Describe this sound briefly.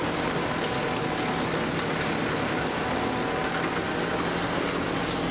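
John Deere 5075E tractor's diesel engine running steadily while it pulls an E12 rotary cutter slowly through thick brush.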